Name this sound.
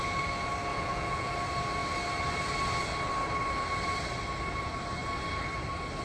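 jet engine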